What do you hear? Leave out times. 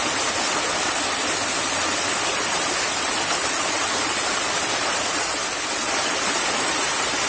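Small river rushing and churning over rocks, a steady, unbroken sound of running water.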